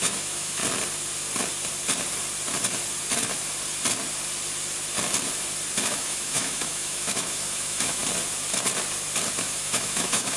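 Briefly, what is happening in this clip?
Gaggia Classic Pro espresso machine's steam wand venting steam in a steady hiss, with the vibratory pump's steady low hum underneath as it feeds water into the boiler for steam boost.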